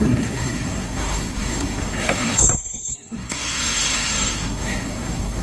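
Pneumatic leak-testing press working: a steady machine hum, a brief loud high-pitched squeal about halfway through that cuts off suddenly, then a soft hiss of compressed air as the press head comes down onto the test fixture.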